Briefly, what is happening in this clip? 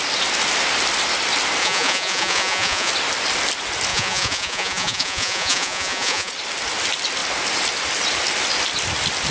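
Steady rain falling: a dense, even hiss of drops.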